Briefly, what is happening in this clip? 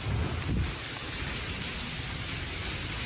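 Spray nozzles of an Istobal M'NEX 22 rollover car wash showering water and foam over a car: a steady, rain-like hiss with low rumbling underneath.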